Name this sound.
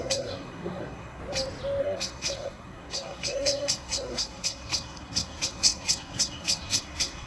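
blackbird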